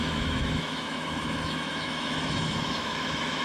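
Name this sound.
tractor engine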